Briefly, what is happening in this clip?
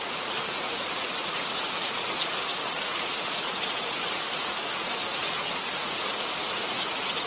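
A steady, even hiss like falling rain.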